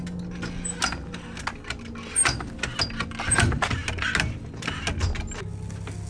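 A quick irregular run of sharp clicks and knocks over a low steady hum.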